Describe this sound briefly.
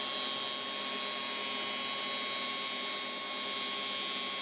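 Spindle moulder (shaper) running and cutting the edge of a wooden workpiece held on a template jig. There is a loud, steady high-pitched cutting noise over the motor for most of the time.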